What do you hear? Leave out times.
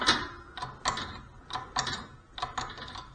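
Shop press being worked slowly to lower its ram onto a seal-installer tool: irregular light metallic clicks and ticks from the press mechanism and the steel parts.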